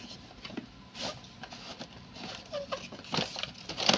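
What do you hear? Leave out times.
Cardboard toy box being opened and handled by hand.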